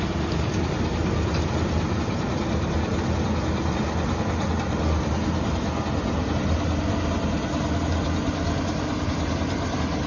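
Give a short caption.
Kartar 4000 Crop Cruiser combine harvester running steadily while harvesting, its diesel engine and threshing machinery making one continuous heavy drone that grows a little louder as the machine draws near.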